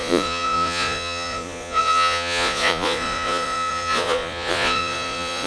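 Electric motor and hydraulic pump of a homemade electric 360-degree backhoe running with a steady whine while the hydraulics work the arm and bucket through soil, with a couple of short knocks. The machine is running nice and smooth.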